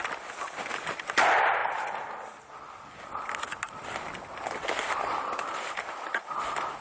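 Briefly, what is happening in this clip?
Footsteps and rustling through dry leaves and brush.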